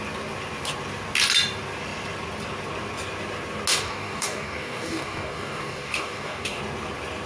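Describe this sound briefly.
Eggs cracked one by one against the rim of an aluminium pot.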